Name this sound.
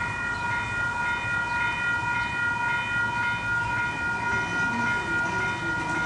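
crossing bell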